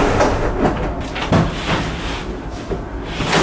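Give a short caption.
Large aluminium-framed IKEA Hovet floor mirror being handled and leaned against a wall.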